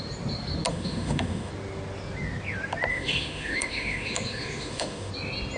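Outdoor ambience: a steady high chirping, about five pulses a second, typical of a field cricket, with a bird singing short warbled phrases from about two seconds in until near the end, and a few sharp clicks.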